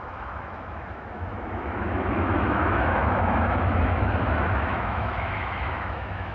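Jet engine noise of an Aer Lingus Airbus A320 on its landing rollout: a distant rushing roar with a deep rumble beneath, swelling to a peak about halfway through and then slowly easing.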